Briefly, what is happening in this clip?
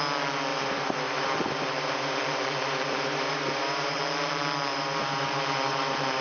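MikroKopter hexacopter's electric motors and propellers running in flight, heard close up from the camera on board: a steady multi-toned whine whose pitch wavers up and down, with a thin high steady tone above it.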